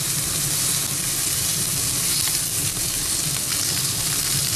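Chicken pieces sizzling steadily in hot oil in a frying pan, over the steady low hum of a range hood exhaust fan.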